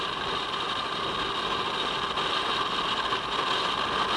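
Kawasaki Versys-X 250 parallel-twin motorcycle at a steady highway cruise: even engine and wind noise, picked up at the rider's helmet.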